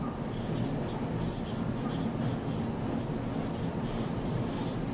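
Marker pen writing on a whiteboard: a run of short, faint strokes as the words are written out, stopping shortly before the end.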